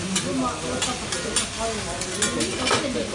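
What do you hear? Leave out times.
Leafy greens sizzling on a hot teppanyaki griddle, with a dozen or so sharp clicks and scrapes of metal spatulas on the steel plate.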